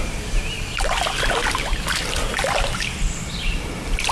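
Light, intermittent water splashing from a small hooked fish being reeled in at the creek's surface, with a faint steady creek background.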